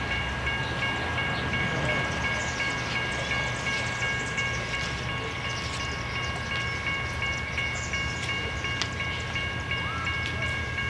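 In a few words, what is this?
crossing bell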